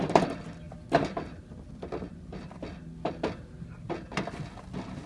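Hamster moving about a plastic cage: irregular clicks, taps and rustles as it scrabbles over the plastic floor and through paper bedding.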